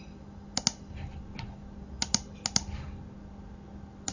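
Computer mouse clicking: four sharp double clicks, each pair a quick press and release, spread over a few seconds above a faint steady low hum.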